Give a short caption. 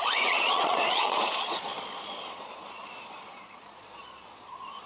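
A man's drawn-out, warbling "yes" shout, wavering and stuttering.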